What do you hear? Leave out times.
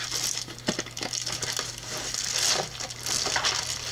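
Plastic bubble-wrap packaging crinkling and crackling as it is handled and unpacked by hand, with irregular crackles throughout over a steady low hum.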